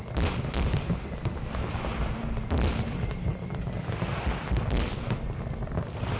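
Fireworks going off: repeated sharp bangs of bursting aerial shells over a constant low rumble.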